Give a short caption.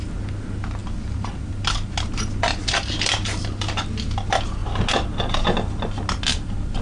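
Irregular small clicks, taps and scrapes of a 3D-printed plastic puzzle box being turned and worked in the hands, its loose pieces knocking and shifting.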